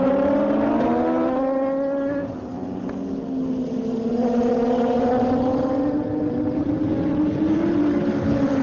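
Superbike racing motorcycle engines at high revs as a small pack accelerates out of the corners. Their pitch climbs, drops briefly as they change gear about one and two seconds in, then climbs again.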